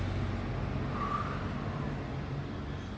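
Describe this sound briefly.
A steady low hum runs in the background.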